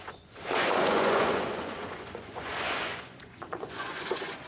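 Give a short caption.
A deep layer of drying chestnuts shifting and clattering as someone moves through it, in several rustling surges with a few sharp clicks.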